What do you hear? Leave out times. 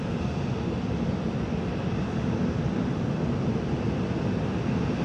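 Boeing 737-700's CFM56-7B turbofan engines running steadily at low power as the airliner rolls slowly into position on the runway: a constant rumble and hiss with a faint whine, no spool-up.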